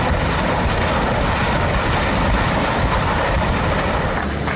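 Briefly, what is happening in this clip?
Truck-mounted multiple rocket launcher firing a salvo: a loud, continuous roar of rocket motors as the rockets leave the launcher.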